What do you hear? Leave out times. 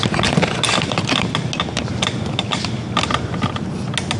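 Quick run of light clicks and clacks as screwdrivers and blow-molded plastic trays are handled in a toolbox drawer.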